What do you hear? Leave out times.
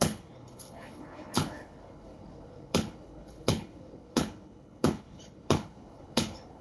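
Repeated chopping strikes of a blade hacking at undergrowth at ground level. Two single strikes come first.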